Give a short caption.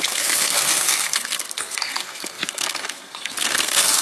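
Dry pasta being poured into a steel saucepan of steaming water.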